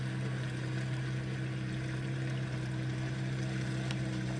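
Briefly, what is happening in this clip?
Outboard motor driving a small flat-bottomed boat, running at a steady, even hum with no change in pitch.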